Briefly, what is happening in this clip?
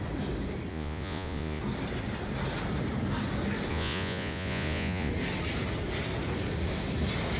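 Freight cars rolling past at close range: a steady rumble of steel wheels on rail, with scattered knocks of wheels over the rail joints.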